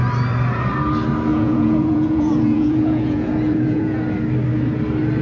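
A steady, loud low drone of two held tones, with people's voices over it.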